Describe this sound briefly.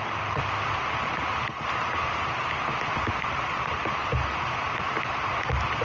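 Heavy rain falling steadily on a creek's surface: a dense, even hiss with many sharp individual drop splats.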